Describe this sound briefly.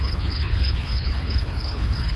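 Rural trackside ambience: insects chirping in a steady, evenly pulsing high rhythm, with a few faint higher chirps over it and a low steady rumble underneath.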